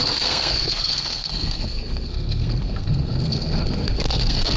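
A car colliding with a tram, picked up by a dashcam's microphone: a sharp bang, then loud rattling noise under a steady high-pitched tone, with more knocks about four seconds in.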